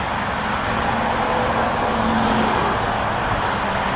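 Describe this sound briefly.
Steady roar of freeway traffic heard from an overpass: tyre and engine noise from many cars and trucks passing below in both directions.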